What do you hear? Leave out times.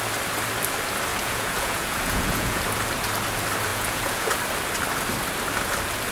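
Steady rain falling, with separate drops tapping on a roof.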